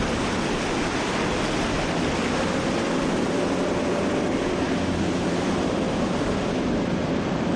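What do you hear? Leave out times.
Surf and churning wake water with the steady drone of a catamaran center-console's twin outboard motors running at speed.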